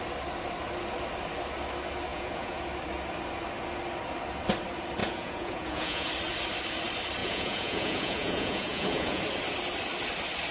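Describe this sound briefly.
Steady hum of an ATC CNC router during its automatic tool-length measurement.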